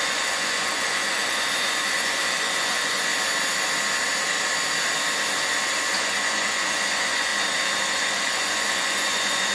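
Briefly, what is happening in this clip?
1983 Deckel FP2A milling machine running under CNC control, its gear-driven spindle turning an end mill that cuts a round workpiece on a rotary axis under coolant: a steady machine whine with several held tones.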